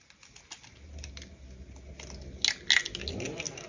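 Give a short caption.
An egg cracked open by hand over a plastic mixing bowl.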